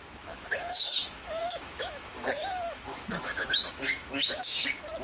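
Young piglet squealing in distress, a series of short, shrill squeals, while held on its back and cut for castration. The loudest cries come about a second in and again near the end.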